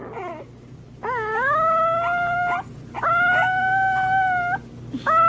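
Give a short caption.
Puppies howling.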